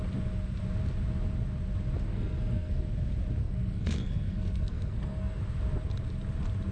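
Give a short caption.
Steady low engine rumble with a constant hum, as heard riding in a running vehicle, with a few brief clicks.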